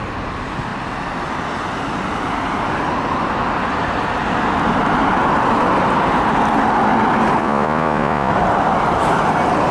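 Road traffic on a wide multi-lane street: steady tyre and engine noise of passing cars, with an Isuzu KC-LV one-step city bus approaching. The noise swells gradually over the first half or so and then stays loud.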